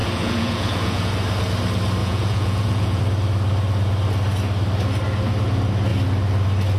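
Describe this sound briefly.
Freightliner Class 70 diesel locomotive with its V16 engine running under power, a steady low drone that slowly grows louder as it approaches and passes, hauling a container freight train.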